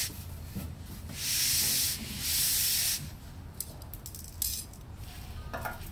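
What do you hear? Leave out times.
A UPS cabinet being slid and turned on a foam sheet over a tile floor: a few sharp knocks.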